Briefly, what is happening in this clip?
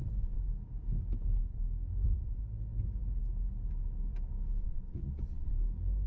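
A car being driven, heard from inside the cabin: a steady low rumble of engine and road noise.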